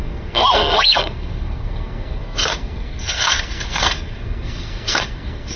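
Metal detector signal: two quick tones about half a second in, each rising and then falling in pitch. Then short, noisy shovel strokes digging into dirt, one every half second to second.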